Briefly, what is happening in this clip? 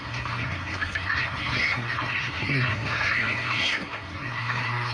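A large flock of 35-day-old broiler chickens clucking and chirping, many birds calling at once and overlapping, over a steady low hum.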